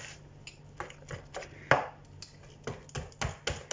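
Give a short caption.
Hand whisk beating a thick cocoa batter in a plastic bowl, its wires slapping through the batter and scraping against the bowl.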